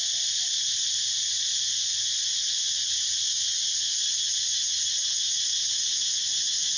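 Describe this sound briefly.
Dense insect chorus: a steady, high-pitched buzzing drone with no break.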